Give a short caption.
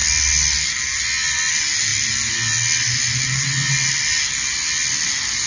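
MicroTouch Solo cordless beard trimmer running steadily as it is worked over beard hair, a high-pitched whir that is far from quiet. Its blades are failing to cut the beard.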